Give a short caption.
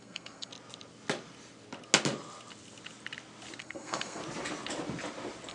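Handling noises in a small room.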